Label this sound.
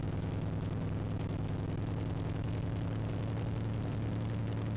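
dragster engine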